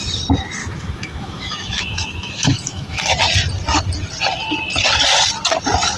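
A few faint sharp snips and clicks with light leaf rustling as a luffa (turai) gourd is cut from its vine.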